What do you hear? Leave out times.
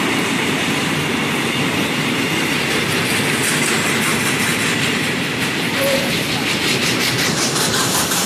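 A train running along the tracks, its wheels clattering rhythmically over the rail joints.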